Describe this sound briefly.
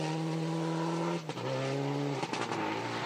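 Subaru Impreza STI rally car's turbocharged flat-four engine revving hard on a loose gravel stage, its pitch climbing through each gear and dropping at every shift, over a hiss of gravel and tyre noise.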